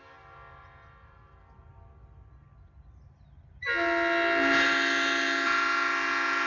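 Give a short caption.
A 3D-printed PETG copy of a Nathan Airchime P5 train horn with bells 1, 2, 3, 4a and 5, sounding its five-note chord on 120 psi air.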